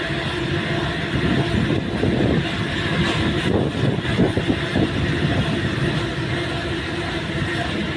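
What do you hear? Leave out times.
A long-haul freight train's empty open wagons rolling past directly below: a steady rumble with rapid rattling and clatter of wheels on the rails.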